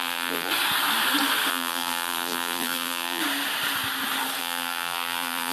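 Raw marinated chicken sizzling in hot oil and masala in a metal wok while a metal spatula stirs it, with a few light clicks of the spatula against the pan near the start. A steady low hum runs underneath.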